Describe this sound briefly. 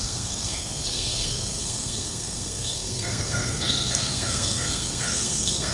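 Garden birdsong: several birds singing and calling over a steady outdoor hush.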